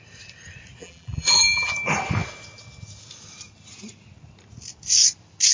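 A wire brush scrubbing a metal file in short scratchy strokes, about two a second near the end, to clear metal burrs clogged in the file's teeth. About a second in there is a sharp metallic ding that rings briefly.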